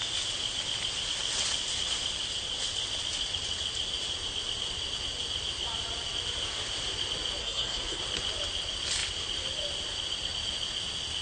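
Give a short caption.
Steady, high-pitched trilling of insects in forest, unbroken throughout.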